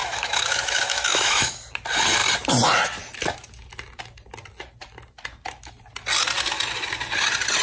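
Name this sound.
RC car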